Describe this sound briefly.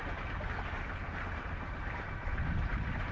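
Wind buffeting the microphone and water rushing along the hull of a sailboat under way, with a faint steady high hum.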